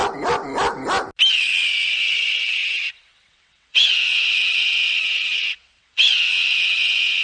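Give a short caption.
Two short gliding calls.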